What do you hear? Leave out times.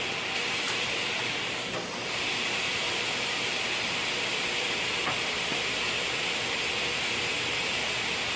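Table saw ripping a long wooden board, a loud steady whine of the blade cutting.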